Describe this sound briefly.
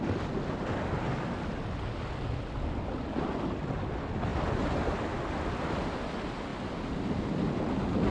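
Sea waves washing, with wind blowing across the microphone: a steady rushing noise.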